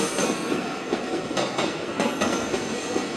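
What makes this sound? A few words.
train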